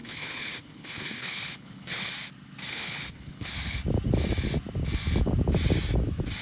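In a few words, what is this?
spray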